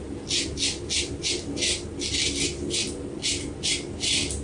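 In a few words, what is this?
safety razor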